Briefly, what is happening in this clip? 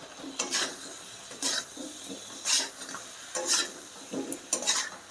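Long metal spatula stirring and scraping fried rohu fish pieces and potatoes through masala in a kadai, in irregular scraping strokes.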